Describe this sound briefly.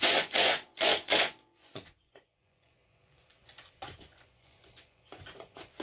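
Cordless impact driver driving screws into a wooden wall panel.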